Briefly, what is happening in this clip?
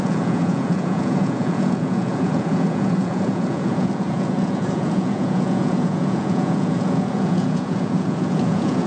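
Steady cabin noise of a Boeing 747 in cruise: a constant low rush of jet engine and airflow noise heard from a window seat by the wing.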